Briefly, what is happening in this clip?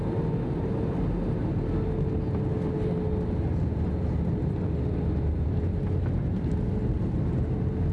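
Loud, steady rumble of a jet airliner's wing-mounted turbofan engines and rushing air, heard inside the cabin.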